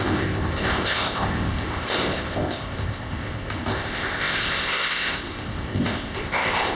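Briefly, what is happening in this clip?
Papers and document folders being handled on a table: irregular rustling and shuffling of sheets with a few light knocks.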